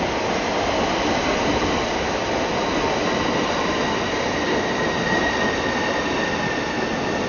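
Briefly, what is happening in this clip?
Class 395 Javelin electric multiple unit running in alongside the platform and slowing.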